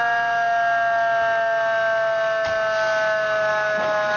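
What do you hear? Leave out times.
Fire truck's mechanical siren winding down, a single loud wail sliding slowly and smoothly lower in pitch.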